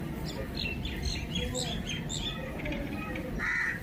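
Small birds chirping in short scattered calls, with a crow cawing once near the end.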